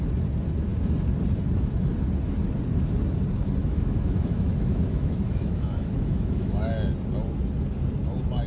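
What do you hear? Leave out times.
Loud, steady low rumble of wind and road noise inside a box-body Chevrolet Caprice cruising at highway speed.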